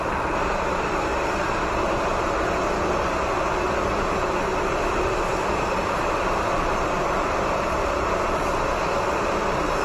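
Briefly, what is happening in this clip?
MTR M-train electric multiple unit running at speed through a tunnel, heard from inside the car.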